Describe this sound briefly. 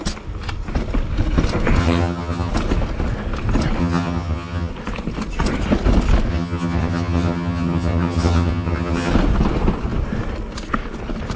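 Mountain bike descending a steep, rough trail over roots and rocks: tyres rolling and knocking, with constant rattling and clattering from the bike, over a steady low rumble.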